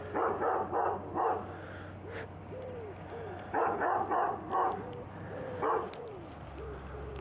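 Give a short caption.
A dog barking in five short runs of four or five quick barks each, spread through the stretch.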